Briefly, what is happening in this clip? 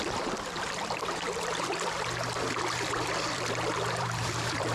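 River current rushing and splashing around a wading angler's legs, with a faint low steady hum underneath that fades in and out.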